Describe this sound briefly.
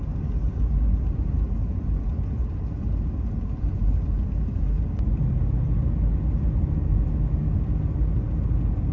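Camper van driving, heard from inside the cabin: a steady low rumble of road and engine noise.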